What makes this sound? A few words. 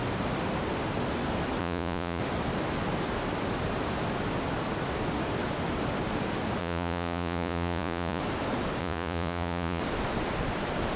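stream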